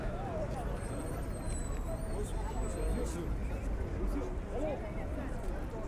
Kebena, Addis Ababa, Éthiopie - sedistkilo's weyelas
weyela is how's called the bus crier. he announces the stops and destination of the blue and white mini vans.
sedistkilo = the 6th kilometer from piazza.
Addis Ababa, Ethiopia, 28 October 2011, 19:41